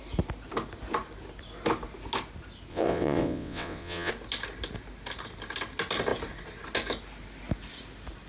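Irregular clicks and knocks of small parts and tools being handled while a PowaKaddy FW3 trolley is taken apart, with two louder knocks close together about three seconds in.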